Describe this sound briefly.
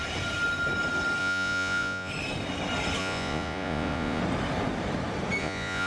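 Indian Railways express passenger coaches rolling slowly past as the train departs, their wheels squealing in a high steady tone that comes and goes in long stretches. Sharp knocks sound now and then as wheels cross the rail joints and points.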